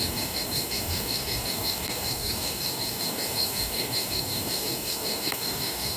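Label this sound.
insect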